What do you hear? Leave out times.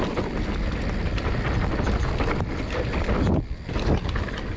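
Mountain bike riding fast down a dirt singletrack: wind buffeting the camera's microphone over tyre noise, with frequent knocks and rattles from the bike over bumps.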